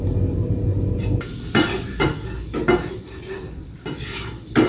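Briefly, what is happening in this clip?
Wooden spatula knocking and scraping against a nonstick frying pan as sliced onion and garlic are stirred in sizzling margarine.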